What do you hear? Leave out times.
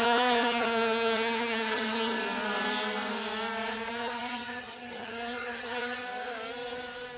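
A pack of 85cc two-stroke speedway bikes racing, their engines held at high revs with the pitch wavering as the riders work the throttle through the bends.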